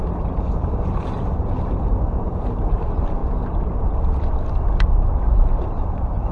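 Steady rushing of a fast-flowing river close at hand, full and low, with a few faint small ticks.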